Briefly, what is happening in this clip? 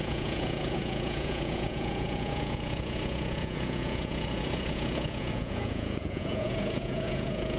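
Racing go-kart engine heard close up from the kart itself, running hard under racing load, its pitch climbing and falling as the driver accelerates and lifts through the corners, with brief drops in revs a few times.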